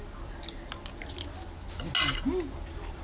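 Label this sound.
spoon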